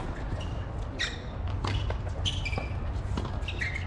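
Tennis rally on a hard court: sharp racquet strikes and ball bounces, with sneakers squeaking on the court surface several times as the players change direction.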